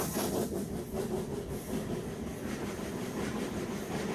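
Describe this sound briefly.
Steam locomotive No. 131 working a passenger train, its exhaust beats coming in a steady rhythm and growing louder as it approaches.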